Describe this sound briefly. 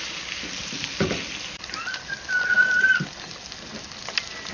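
Eggs sizzling as they fry in hot fat in a small aluminium pan, with sharp knocks of eggs being cracked and a wooden spoon tapping and scraping the pan.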